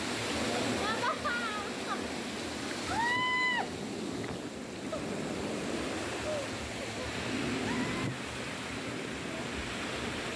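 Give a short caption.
Steady rush and splash of water in a water-park lazy river, with a water curtain pouring down from a footbridge.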